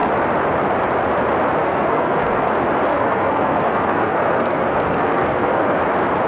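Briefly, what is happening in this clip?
Steady, loud rush of airflow over a camera microphone on an ultralight aircraft in flight. It is an even noise with no distinct engine note and no changes.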